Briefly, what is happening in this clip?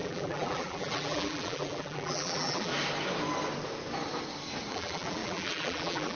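Multihead combination weigher and packaging machinery running: a steady mechanical hum and clatter.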